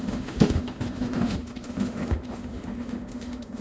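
Coolant siphoning out of the overflow reservoir through a hose and trickling into a drip pan, an uneven patter of small splashes.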